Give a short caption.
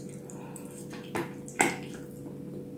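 Wet mouth sounds of a person eating a soft, creamy food by hand: a few short squishy smacks and lip clicks.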